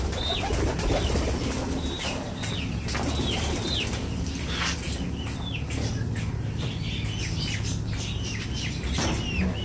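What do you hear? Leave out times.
A stiff hand brush scrubbing a wet concrete floor in irregular strokes, while small birds chirp over and over with short falling notes and a low hum runs steadily underneath.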